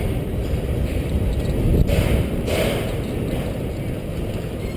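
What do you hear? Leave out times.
Bicycle freewheel ticking as the rider coasts, over a low rumble of tyres on brick pavers that eases off as the bike slows to a stop.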